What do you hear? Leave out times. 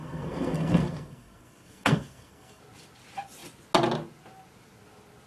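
Scattered household knocks and bumps in a small room.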